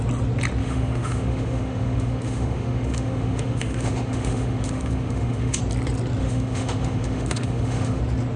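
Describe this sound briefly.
Close-up chewing of a loaded cheeseburger, with many small scattered mouth clicks and light crunches, over a steady low hum.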